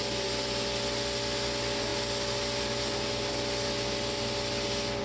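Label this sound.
paint sprayer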